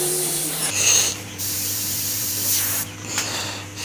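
Gravity-feed airbrush spraying paint, an airy hiss that comes in short passes with brief stops between them, loudest about a second in. Under it a low tone slides down in the first second, then gives way to a steady low hum.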